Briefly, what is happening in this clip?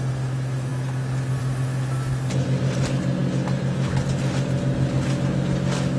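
An engine running steadily at low speed, an even low hum whose pitch and level shift abruptly a few times.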